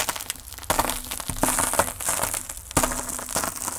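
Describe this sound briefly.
Car tyre rolling over a row of wrapped hard-candy lollipops on asphalt, the candies cracking and crunching one after another under the tread in a run of sharp cracks.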